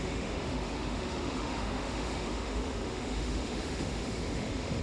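Steady rushing wind noise from a thunderstorm's gusty winds, with a faint steady hum beneath it.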